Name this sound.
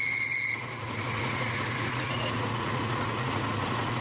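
lathe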